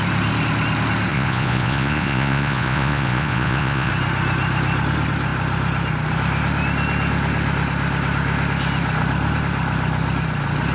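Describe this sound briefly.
Diesel engine of a 1973 Sultana coach running at a steady low idle while the bus creeps in reverse.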